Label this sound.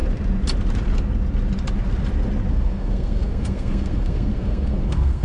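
SUV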